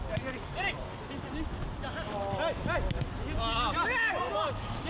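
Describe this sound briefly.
Football players shouting to each other on the pitch, calling for the ball ("Här! Hej!"), several voices overlapping.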